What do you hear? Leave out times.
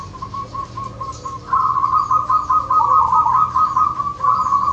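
Zebra dove (perkutut) cooing.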